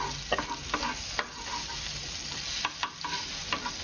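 Butter and a little refined oil sizzling in a kadai as they melt, stirred with a wooden spatula that knocks and scrapes against the pan several times a second.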